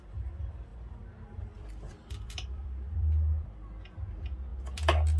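Small clicks and taps of card stock and a plastic glue bottle being handled on a craft mat, with two dull thumps about three and a half and five seconds in, the second the loudest.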